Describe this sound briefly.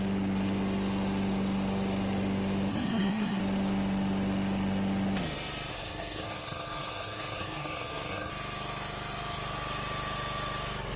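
A John Deere 14SE walk-behind rotary lawn mower's engine running steadily at mowing speed while cutting grass.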